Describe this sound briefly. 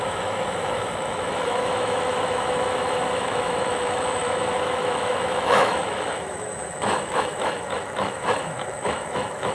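The DC 775 electric drive motor and onboard water pumps of a radio-controlled model fishing boat running, heard from aboard the model: a steady motor whine with a hum.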